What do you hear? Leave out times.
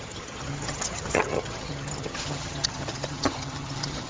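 Pork belly sizzling as it grills over a portable gas burner, a steady frying hiss with a few light clicks.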